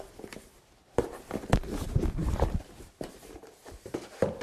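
Cardboard box and its packaging insert being handled while a kit is unpacked on a tabletop: irregular rustling and light knocks, busiest from about a second in to nearly three seconds.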